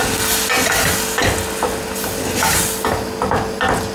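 Wooden spoon stirring a cream and cèpe mushroom sauce in a stainless steel saucepan, knocking irregularly against the pan two or three times a second, over the hiss of the cream reducing on the heat.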